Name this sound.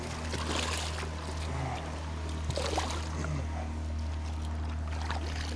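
motor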